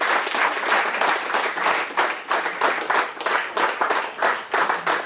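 Audience applauding: many hands clapping in a dense patter that thins a little near the end.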